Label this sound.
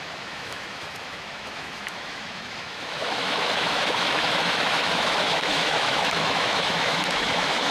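creek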